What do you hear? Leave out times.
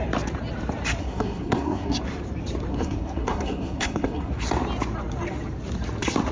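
Tennis ball being hit back and forth in a baseline rally.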